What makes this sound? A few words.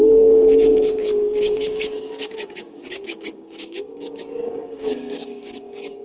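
metal file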